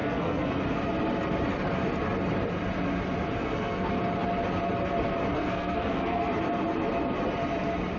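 Electric suburban multiple-unit train pulling out of the platform close by: a steady loud rush of wheels and running gear with a steady motor hum through it.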